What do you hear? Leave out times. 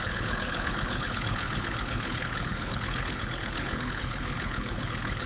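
A small boat's engine running steadily, with a constant drone and no change in speed.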